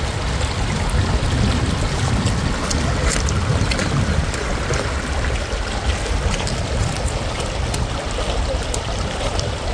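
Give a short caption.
Steady rushing noise, strongest and most uneven in the low end, with a few faint clicks.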